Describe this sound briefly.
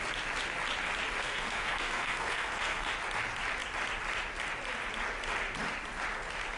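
Crowd applauding steadily, starting suddenly.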